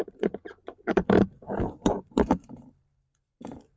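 Small metal mounting hardware (bolts, washers and nuts) clinking and knocking while being fitted by hand to a saddlebag's mounting bracket. A quick run of clicks fills the first two and a half seconds, with one more knock near the end.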